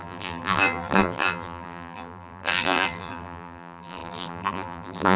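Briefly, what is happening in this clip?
Scattered clicks, knocks and light metallic clinks as the Razor MX650's plastic seat and rear body are handled and pressed back into place.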